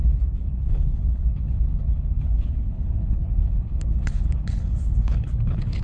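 Steady low rumble of engine and road noise inside the cabin of a moving sleeper coach, with a few faint light clicks about two-thirds of the way through.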